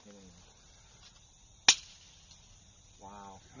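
A single suppressed shot from a Welrod bolt-action pistol in .32 ACP, heard as one short, sharp report about two seconds in, quiet for a gunshot, with only a brief tail after it.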